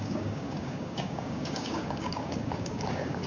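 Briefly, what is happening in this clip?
A young pet macaque feeding with its mouth in a plastic bowl, chewing and smacking its lips.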